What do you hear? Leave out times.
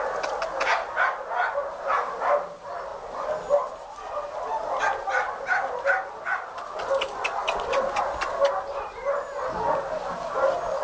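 A dog whining and yipping almost without pause, in high-pitched squeals.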